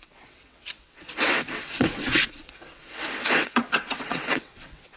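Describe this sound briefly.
Wrapper of a baseball card pack being torn open and crinkled by hand.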